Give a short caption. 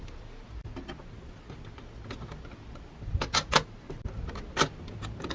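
Light clicks and taps of small painted pressed-steel toy parts and brass nuts and bolts being handled and fitted together on a wooden bench.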